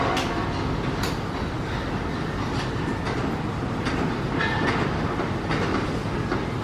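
Steady low mechanical rumble with scattered clicks and clatters, the sound of passing rail or road traffic.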